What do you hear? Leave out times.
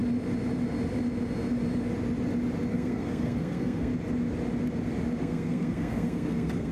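Steady cabin noise inside a Boeing 787-10 airliner during pushback and taxi: a constant rumble and hum.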